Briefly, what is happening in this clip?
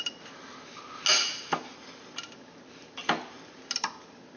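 A wrench and socket clinking and knocking against the rod-cap bolts and crankshaft of a Case 336BD diesel engine under teardown: about seven short, sharp metal clinks spaced unevenly.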